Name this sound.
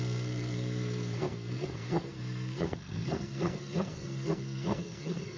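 motorcycle engine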